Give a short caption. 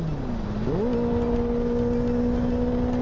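Kawasaki ZX-10R's inline-four engine running at high revs on the move, with wind rush.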